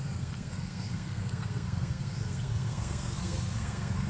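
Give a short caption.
A steady low engine hum.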